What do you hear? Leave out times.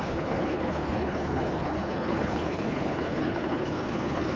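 Steady cabin noise of an airliner in cruise: the even rush of air and engines, with a constant hum in the low-middle range.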